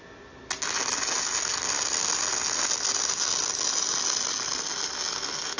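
Wire-feed (MIG-gun) welding arc crackling steadily as a bead is laid to fill the joint of a shortened steel shift lever; the arc strikes suddenly about half a second in and stops near the end.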